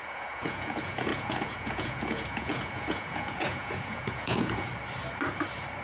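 Screwdriver driving screws into a plastic fan neck housing, with the housing handled: a run of small scratchy ticks, then three sharp plastic knocks, the loudest about halfway through.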